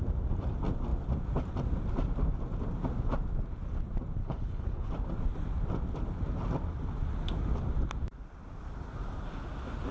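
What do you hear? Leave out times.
Strong wind buffeting the microphone aboard a sailing yacht under way, over the rush of water, with scattered sharp ticks.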